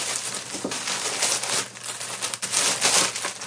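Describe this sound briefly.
Grey plastic mailer bag crinkling and rustling as it is pulled open by hand, an irregular run of crackles.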